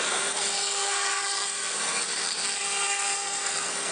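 CNC router with an HSD 9 kW spindle running at a steady speed: an even whine with overtones over a steady hiss of machine noise.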